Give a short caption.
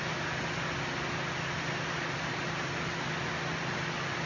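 Steady hum and hiss of industrial machinery running.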